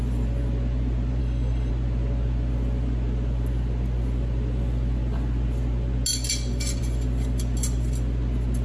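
Two quick metallic clinks a quarter second apart about two-thirds of the way in, then a few fainter ticks, as a stamped snowmobile clutch ring gear is handled and knocks against metal. A steady low hum runs underneath.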